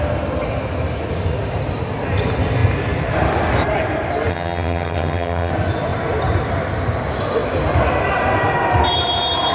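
Basketball bouncing on a hardwood gym floor amid indistinct voices of players and spectators, echoing in a large hall.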